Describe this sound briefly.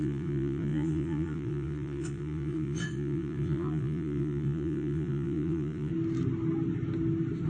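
A metal spatula and spoon clinking and scraping against a honeycomb-patterned wok as braised chicken pieces are stirred, in scattered sharp knocks. Underneath is a steady low hum.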